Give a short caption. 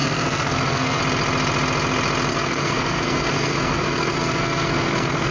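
John Deere CRDI common-rail diesel tractor engine held at full throttle, running at a steady, unchanging high RPM.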